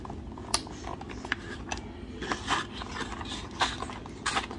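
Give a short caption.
Cardboard toy box being pulled open by hand: flaps and the inner insert scraping and rustling.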